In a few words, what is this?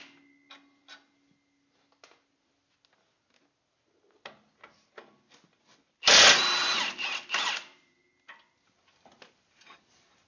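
impact wrench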